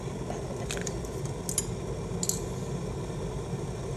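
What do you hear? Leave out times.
Metal spoon clinking against a glass jar of instant coffee (Nescafé) and a ceramic mug as the granules are scooped out, in scattered light clicks.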